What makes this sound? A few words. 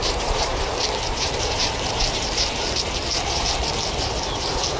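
insects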